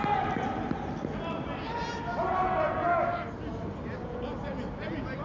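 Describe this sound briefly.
Pitch-side sound of a football match with no crowd: players and staff shouting across the pitch, with a couple of sharp thuds of boot on ball.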